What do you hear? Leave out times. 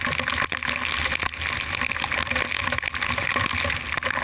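Hail and rain pelting the camera housing in a dense, rapid patter of ticks, over the 2008 Kawasaki KLR 650's single-cylinder engine running as it rides down a gravel trail.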